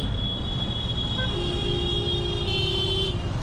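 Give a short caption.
Busy road traffic heard from a moving motorcycle: a steady low rumble of engine and wind, with vehicle horns honking.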